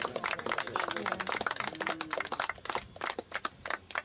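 A small group of people clapping by hand, thick for about three seconds and then thinning to scattered claps, with faint voices underneath.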